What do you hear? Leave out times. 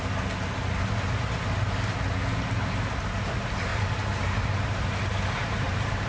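Heavy diesel engine of earthmoving machinery running steadily with a deep, even drone.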